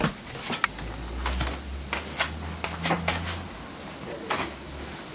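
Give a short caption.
Irregular soft knocks and creaks of footsteps and handling on the wooden floor and stairs of an old house.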